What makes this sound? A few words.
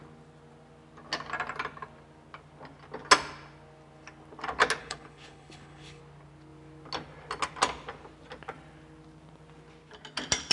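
threading die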